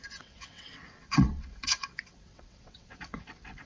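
Handling noise from a bookshelf speaker's woofer being lifted out of its cabinet and its wire leads worked at the terminals. A single knock comes about one and a half seconds in, a sharper click soon after, then a scatter of small clicks near the end.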